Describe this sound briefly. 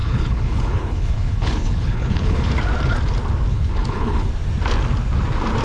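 Mountain bike riding downhill.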